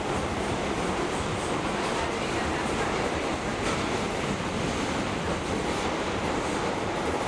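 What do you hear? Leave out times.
Ride noise of a Bombardier R179 subway car under way, heard from inside the car: a steady rumble of wheels on rail with occasional faint clicks.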